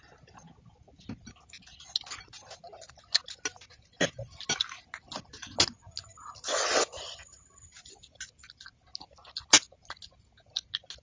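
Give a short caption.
A metal fork clinking and scraping against a ceramic bowl of rice porridge, with a child's chewing mouth sounds.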